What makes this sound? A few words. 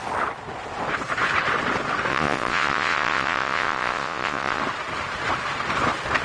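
wind noise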